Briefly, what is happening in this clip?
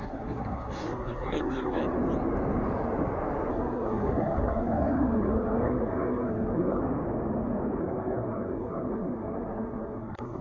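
Two Eurofighter Typhoon fighter jets on a low formation flypast.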